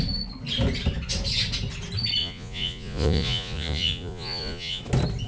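Knocks and rattles of the sandwich-panel bird cage being handled, with a sharp knock about two and a half seconds in and another near five, over small cage birds chirping in short high calls.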